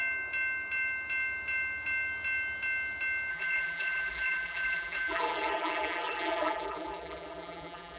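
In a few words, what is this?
train horn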